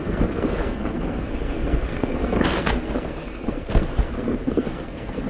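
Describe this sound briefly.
Mountain e-bike riding over a rough dirt trail: tyre noise with frequent rattles and knocks from the bike over bumps, and wind on the microphone.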